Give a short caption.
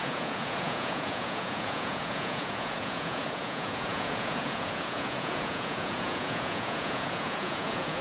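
Steady rush of fast-flowing creek water.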